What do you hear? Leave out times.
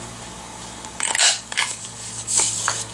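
Handheld corner rounder punch clicking several times as it cuts rounded corners off a strip of patterned paper, with paper handling between snaps.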